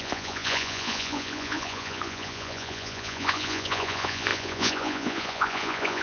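Shallow stream trickling over rocks, with a few faint short splashes.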